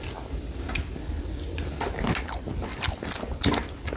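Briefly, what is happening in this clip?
Close-miked eating: a person chewing and biting mouthfuls of rice and mutton curry eaten by hand, with many sharp mouth clicks throughout. A faint steady high-pitched tone runs underneath.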